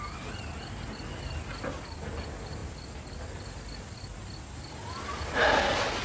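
Crickets chirping faintly in a steady series of short chirps, about three a second. Near the end there is a brief, louder rush of noise.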